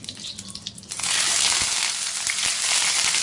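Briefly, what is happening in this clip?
A little fat crackling faintly in a hot frying pan with a few utensil clicks.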